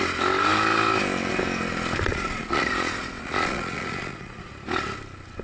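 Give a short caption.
Dirt bike engine revving up and down in repeated swells as it is ridden over a rough sandy trail. Frequent sharp knocks and rattles come from the bike jolting over the uneven ground.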